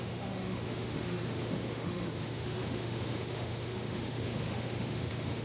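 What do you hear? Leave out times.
John Deere 2940 tractor engine running at a steady speed, driving a feed mixer's unloading auger as ground feed pours into a cattle feeder. A constant low drone with mechanical clatter and rush on top.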